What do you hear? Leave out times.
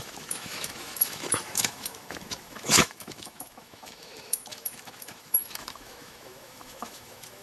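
Dogs roughhousing with an Australian Shepherd-mix puppy on dirt: scuffling paws and bodies.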